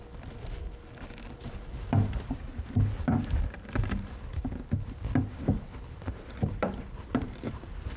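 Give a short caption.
Nylon potato masher tamping shredded salted cabbage down in a plastic container.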